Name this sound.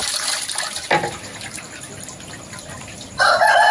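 rooster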